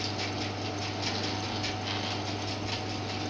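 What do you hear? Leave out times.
Rolling shutter motor running continuously, a steady electric hum with a mechanical whir from its gearing as it turns the limit-switch screw.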